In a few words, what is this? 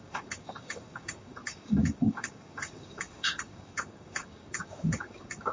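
ticking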